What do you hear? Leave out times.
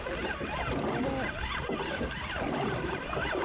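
Boat ambience on open water: a steady wash of wind and water, with faint, indistinct voices in the background.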